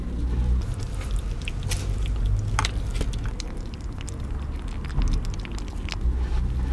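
Kitten chewing wet cat food chunks in gravy: irregular small wet clicks and smacks over a steady low rumble.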